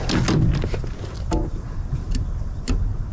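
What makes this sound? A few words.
metal clinking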